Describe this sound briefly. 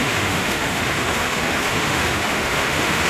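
Heavy rain falling steadily, a dense hiss.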